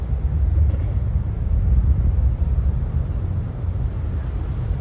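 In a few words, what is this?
rocket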